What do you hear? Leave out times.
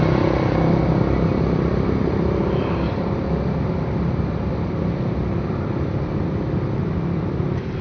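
Road traffic.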